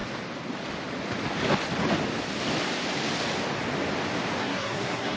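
Sea waves washing onto the beach in a steady surf, with wind on the microphone.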